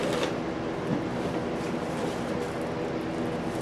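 A steady low hum with a few faint steady tones. Near the start there is a faint rustle of a plastic bag and a flour scoop.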